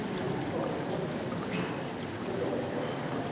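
Indoor swimming pool water noise: a steady wash of running and lapping water, with light splashing as a swimmer lowers herself into the pool.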